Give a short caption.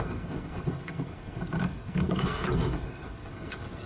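Handling noise from hands working on the plastic parts and wiring inside a 3D printer's top: soft rubbing with a few sharp clicks and knocks scattered through, as a wire connector is worked loose.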